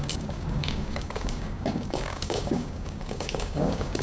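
Scattered light clicks and taps on a wooden floor from Shiba Inu puppies moving about, their claws and paws on the boards.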